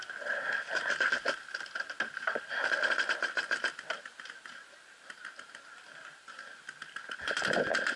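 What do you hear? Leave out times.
Paintball markers firing.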